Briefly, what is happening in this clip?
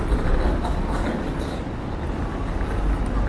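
City street traffic: cars passing on the road beside the sidewalk, a continuous noise of engines and tyres, heaviest in the low end.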